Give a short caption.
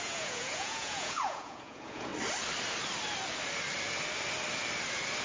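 Air-powered sander pressed against a freshly machined brake rotor spinning on a brake lathe, putting the unidirectional swirl finish on the braking surface. A steady abrasive hiss with a whine that wanders up and down in pitch as the load changes.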